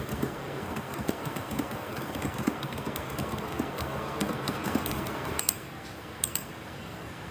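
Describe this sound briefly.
Typing on a laptop keyboard.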